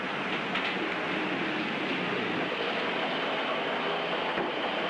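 Steady, dense clatter of several roll-fed automatic typewriters typing letters together, with no pauses.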